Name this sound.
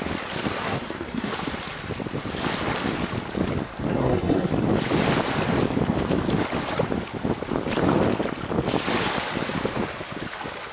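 ocean waves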